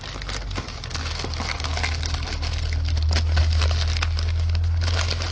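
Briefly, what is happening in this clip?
Paper pastry wrappers crinkling and rustling as cream puffs in paper sleeves are handled.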